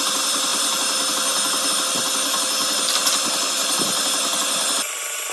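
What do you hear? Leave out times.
Electric stand mixer running steadily, whisking egg whites and sugar into a meringue on the way to stiff peaks.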